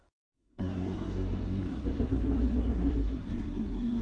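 Kawasaki Z800's inline-four engine with a decat exhaust, running steadily under way, heard close up from the bike. It comes in loud after a brief silent gap near the start.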